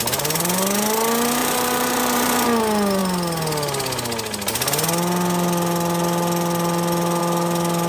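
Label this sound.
small engine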